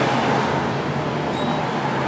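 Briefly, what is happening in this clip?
Road traffic.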